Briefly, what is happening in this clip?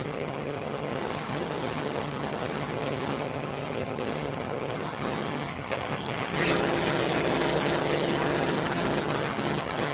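Wind rushing over the microphone of a moving motorcycle, a loud steady rush.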